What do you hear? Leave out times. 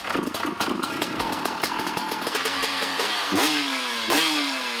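Honda CR250 two-stroke dirt bike engine running with a rapid crackle.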